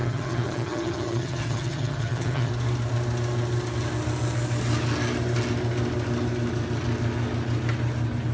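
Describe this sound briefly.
Craftsman (Chamberlain) 1/2 HP belt-drive garage door opener running with a steady motor hum as it raises the door, working again on its newly replaced drive gear and sprocket.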